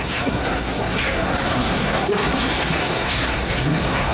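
Steady background hiss with a few faint light taps.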